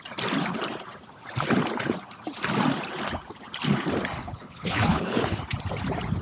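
Kayak paddle strokes: the blades dip and pull through the lake water with splashing and dripping, about one stroke a second.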